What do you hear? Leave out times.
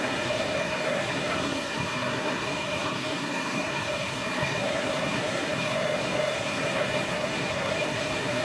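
Metal lathe running an automatic internal-turning cycle: a steady motor hum and whine as the boring tool cuts inside a spinning tube.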